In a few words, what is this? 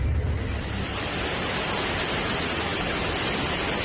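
rushing noise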